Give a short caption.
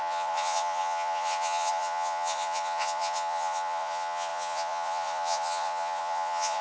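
Small plastic clicks and rattles, many in quick succession, as the plastic rings and pedal bracket are handled and fitted around the base of a Dometic RV toilet, over a steady hum.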